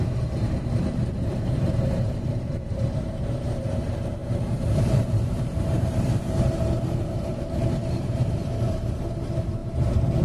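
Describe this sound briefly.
Engine and road noise heard from inside a moving vehicle's cab: a steady low rumble with a continuous drone.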